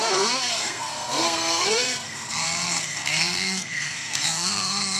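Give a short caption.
Small two-stroke petrol engine of an HPI Baja 5T 1/5-scale RC truck revving up and down again and again as it is driven, its pitch rising and falling with the throttle.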